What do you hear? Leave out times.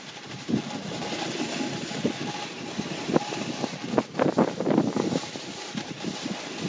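Wind buffeting the microphone of a camera moving downhill on a ski run, rising and falling in gusts, mixed with the hiss and scrape of edges carving packed snow.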